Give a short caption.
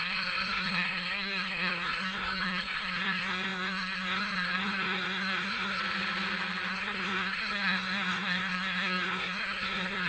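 F550 hexacopter's six brushless motors and propellers whirring steadily in flight, a constant hum with a higher whine above it, heard close up from a camera mounted on the frame.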